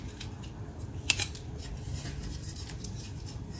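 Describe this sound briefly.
Tape being pulled from a roll and pressed and rubbed onto the back of a chainsaw top cover.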